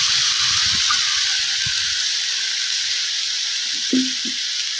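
Water poured into a hot cast-iron kazan of fried vegetables and barley, sizzling and hissing steadily as it hits the hot fat. The pour stops after about two seconds, and the hissing carries on, easing slightly.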